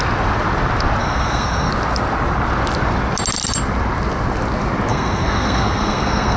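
Steady low rumble of wind on the microphone over open water, with faint scattered ticks and one short, bright rasping burst about three seconds in.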